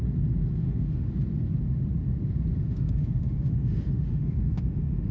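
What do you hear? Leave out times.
Passenger jet cabin noise heard at a window seat: a loud, steady low rumble of engines and airflow as the airliner lands and taxis.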